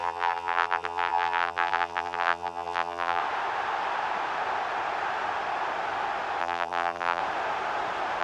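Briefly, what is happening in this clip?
Large football stadium crowd cheering a goal.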